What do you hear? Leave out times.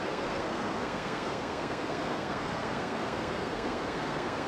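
Waterfall rushing: a steady, unbroken noise of falling water.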